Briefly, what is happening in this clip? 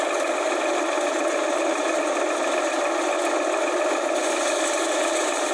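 A Sonalika tractor's diesel engine drives a thresher, the two running together steadily as dried chickpea plants are fed in.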